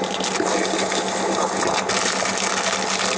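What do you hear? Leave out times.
Kitchen faucet running steadily into a stainless steel sink while plastic food packages are rinsed under the stream, with a few short knocks as they are handled.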